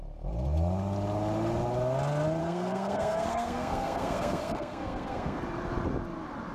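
A car's stock exhaust, with no whistle fitted, idles and is then revved. About half a second in, the engine note jumps in loudness and rises steadily in pitch for about three seconds, then falls back toward idle.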